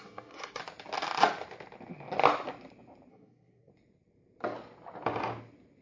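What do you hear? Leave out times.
Clear plastic blister packaging crackling and popping in sharp bursts as it is flexed and pried apart by hand.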